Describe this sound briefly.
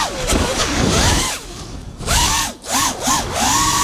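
Brushless motors of a 5-inch FPV quadcopter (Lumenier RX2206 2350Kv on KISS 24A ESCs) whining, with the pitch rising and falling as the throttle is worked.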